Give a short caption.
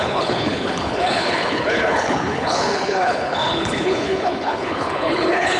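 A basketball game on a hardwood court in a large, echoing gym: a ball being dribbled and bounced, with shoes squeaking on the floor in short high squeals several times. Players and spectators are calling and chattering throughout.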